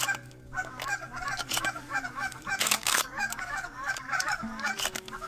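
Many rapid goose-like honking calls in quick succession, with several sharp clicks mixed in.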